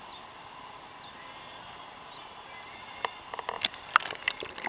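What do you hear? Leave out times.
Muffled underwater pool sound picked up by a submerged camera: a steady hiss with sharp clicks and crackles of bubbles and moving water.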